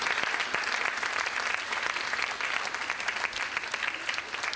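Audience applauding, starting suddenly and slowly thinning out toward the end.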